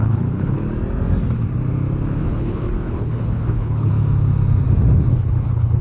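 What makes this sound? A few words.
motorcycle engine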